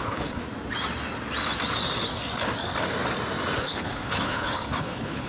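Radio-controlled car racing round a dirt track, its high whine rising and falling in pitch as it speeds up and slows. A few sharp knocks come near the middle and later.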